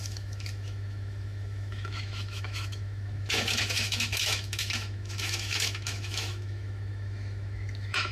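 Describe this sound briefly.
Wooden spatula scraping and crinkling against aluminium foil on a baking tray as baked puff pastries are pried loose and lifted, in several separate bouts of scraping. A steady low hum sits underneath.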